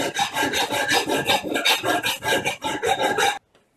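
Hand metal file rasping back and forth across a stainless-steel steak knife blade clamped in a vise, grinding the blade down to reshape the edge, in quick, even strokes. The filing stops abruptly shortly before the end.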